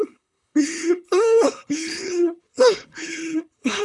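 A person's voice making wordless whimpering, sobbing sounds in a string of short bursts.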